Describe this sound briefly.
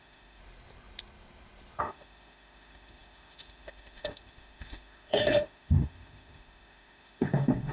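A seasoning shaker bottle being shaken and tapped out over chicken on a foil-lined tray until it is empty.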